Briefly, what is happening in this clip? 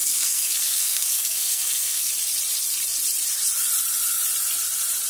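Marinated hilsa fish pieces sizzling loudly as they are laid into hot mustard oil in a kadai, with a fresh surge of sizzling several times as more pieces go in, the whole slowly dying down.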